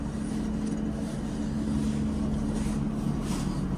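Diesel passenger train running with a steady low hum and drone.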